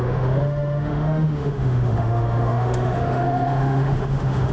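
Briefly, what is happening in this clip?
Ford Sierra RS Cosworth rally car engine heard from inside the cabin, accelerating hard.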